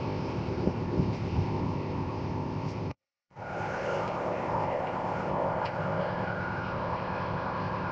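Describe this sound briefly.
Steady drone of a ship's onboard engine machinery running with a constant hum, heard on the deck of a bunker tanker.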